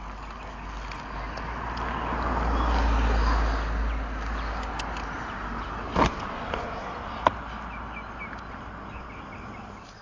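A road vehicle passing close by: a rumble that builds to its loudest about three and a half seconds in and then slowly fades away, with two sharp knocks about two and three seconds later.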